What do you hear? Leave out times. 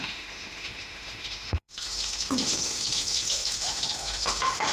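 Sliced shallots, garlic and chillies sizzling in hot oil in a wok, with a metal spatula clicking and scraping against the pan as they are stirred.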